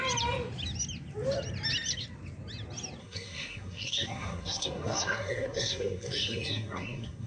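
Teetar (francolin) chicks peeping: many short, high chirps in quick succession, with a few lower, longer calls mixed in around the middle.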